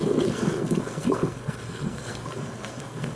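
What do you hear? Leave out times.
Hot cooking water poured from a stainless steel pot into a colander in a sink, splashing and gurgling as boiled vegetables are drained.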